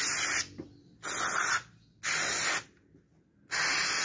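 Aerosol can of carburettor cleaner sprayed onto a throttle body in short hissing bursts: four bursts of about half a second each, with brief silent gaps between them, the last running on past the end.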